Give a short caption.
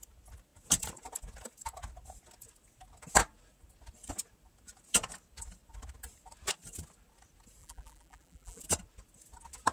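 Irregular light clicks and taps of hands working with a soldering iron, solder wire and components while capacitor leads are soldered onto an amplifier's circuit board.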